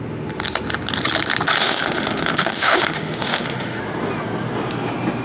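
Foil trading-card pack wrapper being torn open and crinkled, a dense crackling for about three seconds that starts about half a second in.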